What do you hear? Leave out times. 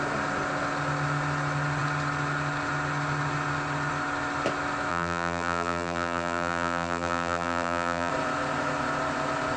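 Vertical milling machine running steadily.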